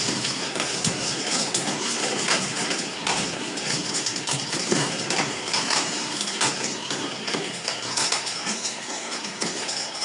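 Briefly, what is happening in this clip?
K'nex ball machine running: plastic balls rolling and clattering along K'nex tracks and lifts, a steady dense rattle broken by frequent sharp clicks.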